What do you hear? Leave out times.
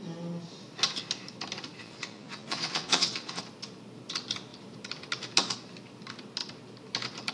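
Typing on a computer keyboard: irregular key clicks in quick runs with short pauses between them.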